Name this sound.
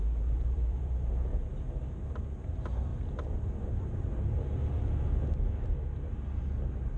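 car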